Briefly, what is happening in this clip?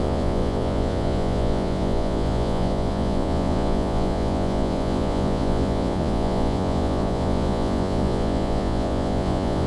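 Eurocopter EC130 helicopter's turboshaft engine and rotor running steadily, first heard from inside the cabin.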